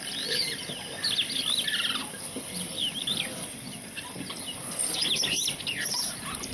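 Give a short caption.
Outdoor bush ambience: birds chirping and calling in many short notes that rise and fall, over a steady high hiss.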